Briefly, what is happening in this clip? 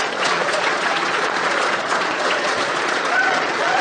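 A large audience applauding.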